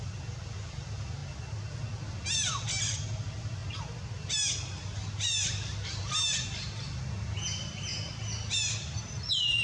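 A series of about ten high-pitched, harsh animal calls beginning about two seconds in. The later calls are longer and fall in pitch. A steady low rumble runs underneath.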